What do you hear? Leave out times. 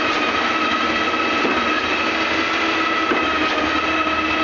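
Truck-mounted concrete boom pump running under load while pumping concrete: a loud, steady mechanical drone with a high whine held at a constant pitch.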